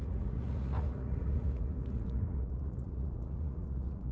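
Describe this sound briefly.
Steady low wind rumble on the microphone.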